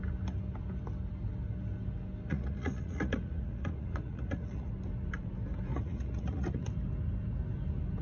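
Scattered light clicks and taps as the router's circuit board and the multimeter's test leads are handled, over a steady low background rumble.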